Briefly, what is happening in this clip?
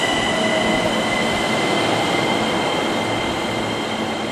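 A JR East E233/E231-series electric commuter train slowing to a stop at a platform.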